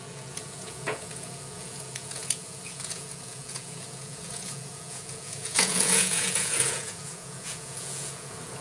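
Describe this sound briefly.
A dog chewing and gnawing a plastic milk bottle, the plastic crackling, crunching and scraping in irregular clicks.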